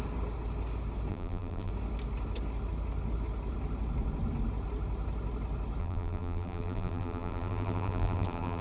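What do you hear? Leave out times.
Engine and road noise inside the cabin of a moving car: a steady low rumble.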